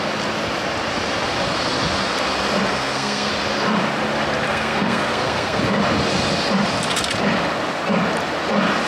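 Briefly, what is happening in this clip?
LMS Class 5MT 'Black Five' 4-6-0 steam locomotive starting away with a train. A steady hiss of steam comes first.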